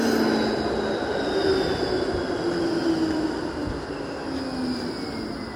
Sound effects > Vehicles
Tram arrival and departure sequences including door chimes and wheel squeal. Wet city acoustics with light rain and passing cars. Recorded at Sammonaukio (19:00-20:00) using iPhone 15 Pro onboard mics. No post-processing applied.